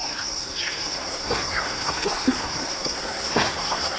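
Wetland ambience: a steady high-pitched insect chorus, with a few faint bird chirps over it.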